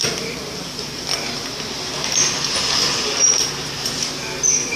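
Wooden pencil tapping and clicking against a hard tiled floor as a cat bats at it: five or so sharp clicks about a second apart, the first the loudest, with a couple of faint short high squeaks in between.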